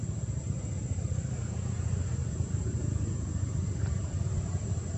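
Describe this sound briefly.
Steady low road-traffic rumble.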